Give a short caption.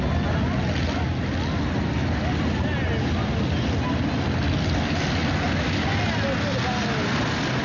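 A field of dirt-track hobby stock cars racing, their engines running together in a steady, continuous drone that rises and falls as the pack passes.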